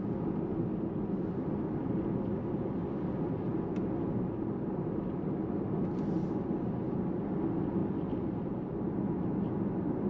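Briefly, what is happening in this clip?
VW ID.7 electric car driving.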